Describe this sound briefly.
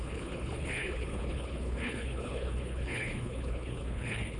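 Running heard through a chest-mounted action camera.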